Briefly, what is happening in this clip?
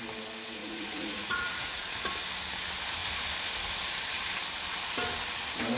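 Sliced bitter melon and dried anchovies sizzling in hot oil in an aluminium wok, a steady hiss.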